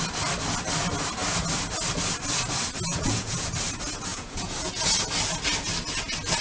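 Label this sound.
sandpaper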